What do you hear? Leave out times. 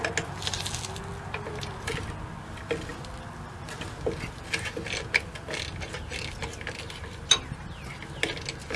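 Scattered metal clicks and clinks of hand tools and parts on a truck's rear drum brake backing plate during brake shoe removal.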